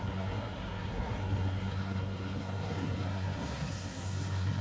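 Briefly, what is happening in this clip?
Approaching four-unit Norfolk Southern diesel locomotive consist (AC44C6M, SD70IAC, C44-9W, GP38-2) running at about 39 mph.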